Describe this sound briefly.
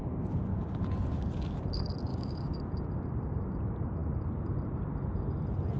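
Steady low outdoor rumble.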